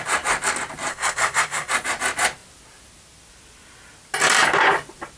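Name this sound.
file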